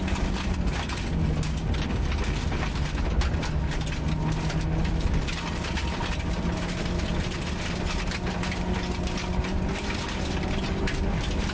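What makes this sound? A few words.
rally car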